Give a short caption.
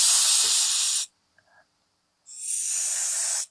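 Two bursts of hissing spray from an aerosol can.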